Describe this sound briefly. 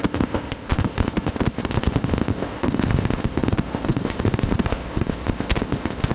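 Fireworks star mine: a rapid-fire barrage of many shells bursting at once, dense crackling bangs over a low rumble.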